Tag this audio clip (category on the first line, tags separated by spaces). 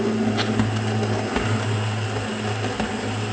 Sound effects > Objects / House appliances
sound appliance vegetables mixing food tomato stick sauce whirring splashing blending gurgling buzzing cooking blender preparation